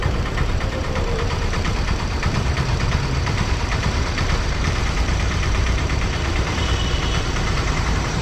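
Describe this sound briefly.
Steady road noise from a car on the move: a low engine and tyre rumble with an even hiss over it.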